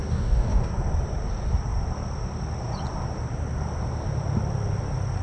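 Steady high-pitched trilling of insects, with a low rumble of wind on the microphone.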